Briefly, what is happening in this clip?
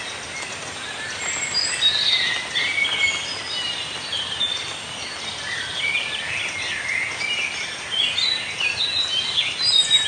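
Birds chirping and singing, many short calls coming and going over a faint hiss.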